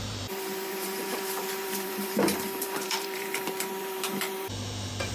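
Steady electrical hum with a few scattered light clicks and one louder knock about halfway through.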